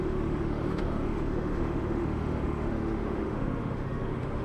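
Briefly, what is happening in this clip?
Motorcycle engine running steadily at road speed, with road and wind noise.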